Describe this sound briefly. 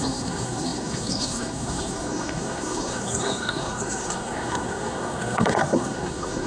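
Water trickling and dripping from a kayak paddle.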